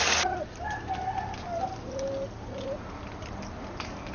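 Beaten egg mixture hitting hot oil in a wok, sizzling loudly, then cutting off suddenly about half a second in. After that it is much quieter: short bird calls and the faint crackle of the frying eggs.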